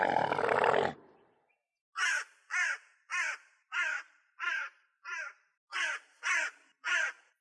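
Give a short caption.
A sequence of animal calls.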